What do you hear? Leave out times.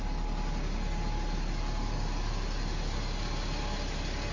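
Street traffic with a city bus running close by.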